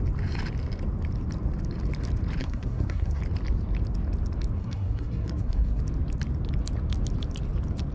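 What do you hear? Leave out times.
Cats eating close by, their chewing making many small irregular clicks, over a steady low rumble.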